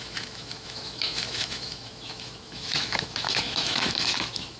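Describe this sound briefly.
Dried catnip leaves crackling and rustling in irregular bursts of quick, crisp clicks, as a cat noses and chews at loose catnip.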